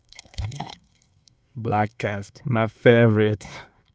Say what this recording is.
Speech > Solo speech
Surfer dude - Black cask my favoruite
Subject : Recording my friend going by OMAT in his van, for a Surfer like voice pack. Here a line when I popped out the.PLANTATION RUM Black Cask Barbade Venezuela Date YMD : 2025 August 06 Location : At Vue de tout albi in a van, Albi 81000 Tarn Occitanie France. Shure SM57 with a A2WS windshield. Weather : Sunny and hot, a little windy. Processing : Trimmed, some gain adjustment, tried not to mess too much with it recording to recording. Done inn Audacity. Some fade in/out if a oneshot.
2025, 20s, A2WS, Adult, August, Cardioid, Dude, English-language, France, FR-AV2, In-vehicle, Male, mid-20s, Mono, RAW, rum, Single-mic-mono, SM57, Surfer, Tascam, VA, Voice-acting